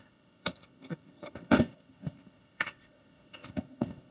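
Scattered light clicks and taps of a small steel screw and brass fittings being handled and set into a wooden plow plane, irregular, with a louder cluster of knocks a little under two seconds in.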